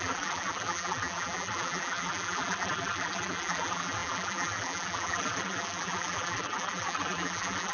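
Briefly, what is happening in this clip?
Steady hiss of rain falling, unbroken and even in level.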